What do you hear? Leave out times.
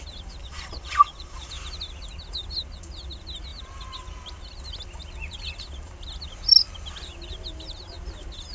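A flock of baby chicks peeping steadily in many rapid, short, high chirps.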